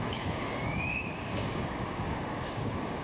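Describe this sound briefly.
Senboku Rapid Railway 7020 series train standing at the platform just before departure, with a steady rush of running equipment.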